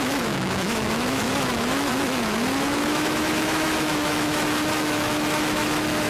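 A motor droning at a steady pitch. For the first couple of seconds the pitch dips and wavers up and down, then it settles and holds level.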